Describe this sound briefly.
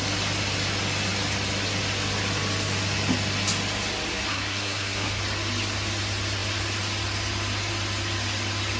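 Steady low machine hum with a few faint ticks scattered through.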